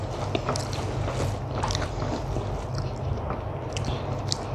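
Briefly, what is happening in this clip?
A person chewing a mouthful of rice and curry, with many small wet mouth clicks, while fingers mix food on a plate. A steady low hum runs underneath.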